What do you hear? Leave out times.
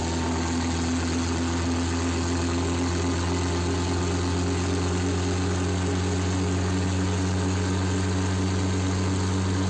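Tractor's diesel engine running hard at a steady pitch, heard from on the tractor as it drives.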